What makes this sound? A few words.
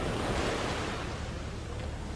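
waves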